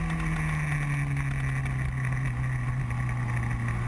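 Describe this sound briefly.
Racing kart engine heard from on board, running hard at a steady high pitch for long stretches, with a few brief dips.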